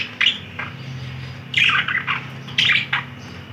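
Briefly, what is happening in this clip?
Budgerigars chattering in quick bursts of short chirps and warbles.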